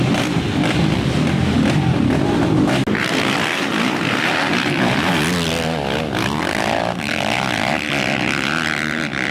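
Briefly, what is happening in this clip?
Racing ATV (quad) engines revving hard, the pitch rising and falling with the throttle.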